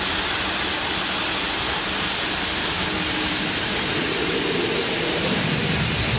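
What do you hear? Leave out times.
Steady hiss and rumble of an MD-80's cabin while taxiing, its rear-mounted Pratt & Whitney JT8D turbofans at low thrust.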